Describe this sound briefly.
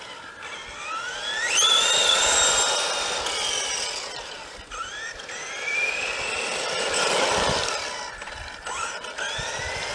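Electric motor of a 1/10-scale Tamiya Blitzer Beetle RC buggy whining under throttle.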